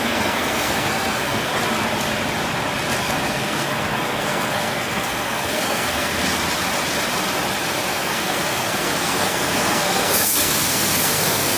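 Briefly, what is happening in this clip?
Automatic car wash tunnel equipment running: cloth brushes and curtains turning with water spraying, a steady wash of noise.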